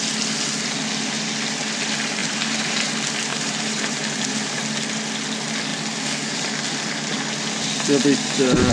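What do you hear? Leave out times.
Skin-on sockeye salmon fillets sizzling steadily in a hot frying pan as more fillets are laid in.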